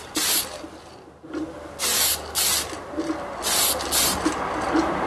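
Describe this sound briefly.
Aerosol spray can spraying onto a wooden hammer handle in many short bursts, grouped in runs of three to five squirts with short pauses between them.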